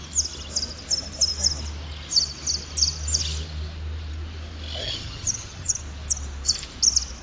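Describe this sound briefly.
A jilguero (a South American finch) singing in runs of rapid, high, sharply falling notes.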